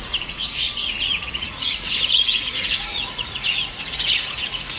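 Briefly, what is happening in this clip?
Chorus of many caged birds chirping continuously, dense and high-pitched, with chickens clucking among them.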